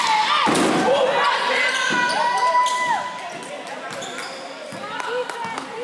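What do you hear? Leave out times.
Loud gym noise from a basketball game.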